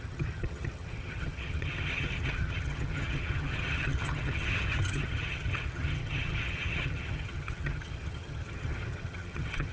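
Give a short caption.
Downhill mountain bike rolling fast over a dry, stony dirt trail: tyres rattling on gravel and rock, with rumbling wind buffeting the microphone.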